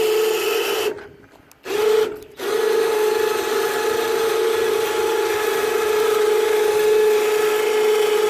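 ATV electric winch motor running with a steady whine as it reels in cable, hoisting a 6x6 railroad tie on a truck-bed crane. It stops briefly about half a second in and again about two seconds in, then runs on.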